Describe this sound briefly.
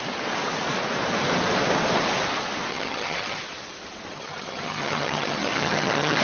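Ocean surf.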